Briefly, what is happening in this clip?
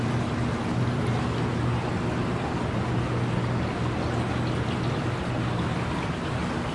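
Water trickling steadily down the panels of several Adagio indoor water fountains into their pebble-filled basins, with a steady low hum underneath.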